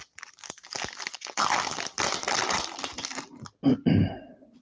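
Foil wrapper of a 2021 Topps Series 2 baseball card pack being torn open and crinkled, a dense crackling rustle that stops shortly before the end.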